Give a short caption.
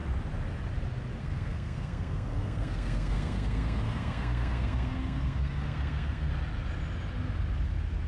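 Street traffic: several cars pass one after another, their engine and tyre noise swelling and fading.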